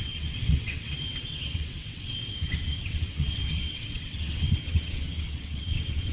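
Outdoor ambience: a low rumble of wind on the microphone, gusting a few times, with a faint high-pitched tone that pulses on and off over it.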